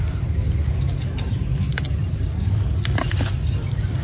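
A low steady rumble with a few short crackles of grass and leaves as two baby macaques handle them, about three in all, the clearest a little after three seconds in and just before the end.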